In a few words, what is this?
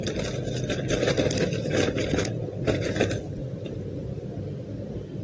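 plastic bag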